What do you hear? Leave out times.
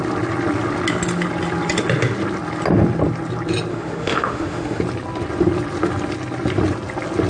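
A pot of zucchini, tomato and potato stew simmering while it is stirred, with a spatula and spoon scraping and knocking against the stainless steel pot.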